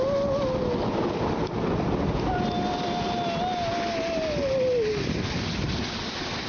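Wind rushing over the microphone and a snow tube scraping along packed snow during a fast ride downhill. A rider gives a short held shout at the start and a longer one of about three seconds in the middle, which drops in pitch as it ends.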